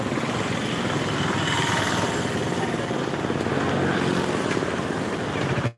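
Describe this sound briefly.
Busy city street noise, mostly vehicle traffic, steady throughout.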